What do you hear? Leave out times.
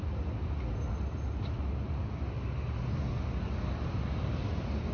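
Steady traffic noise of a busy city road: a continuous rumble of passing motor vehicles.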